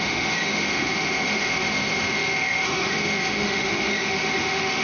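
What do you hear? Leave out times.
DoAll C4100A automatic horizontal band saw running, a steady machine noise with a few steady whining tones.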